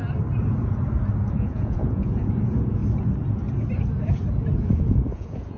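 Steady low rumble of road traffic in the open air, with faint voices.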